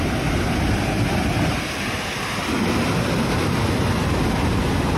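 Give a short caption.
Steady rushing of water tumbling over a rocky cascade and small waterfall in a stream, with two brief dips in the low end.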